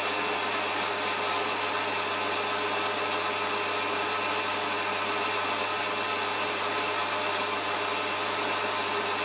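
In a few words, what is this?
metal lathe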